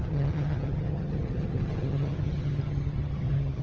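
Street traffic, with a nearby motor vehicle engine running at low revs. It is loudest in the first two seconds, then eases off under the general street noise.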